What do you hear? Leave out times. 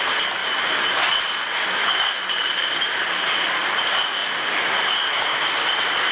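Glass bottle washing machine line running: steady mechanical noise with a constant high whine, and occasional light clinks of glass bottles moving along the conveyor.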